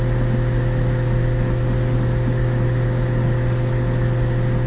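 Steady electrical hum: a low constant tone with fainter higher tones over a background hiss, unchanging throughout.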